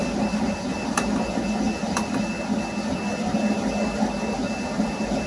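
3D printer running in the background: a steady mechanical hum with a high tone that pulses on and off about three times a second. Two short clicks come about a half and one and a half seconds in.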